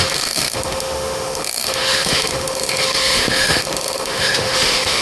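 Spinning reel being cranked to retrieve line: the reel's gears whir and tick in several spells with short pauses between them.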